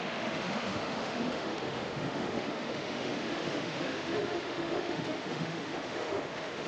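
Three-rail O-gauge toy train running on a metal track layout: a steady rolling noise of its wheels on the rails.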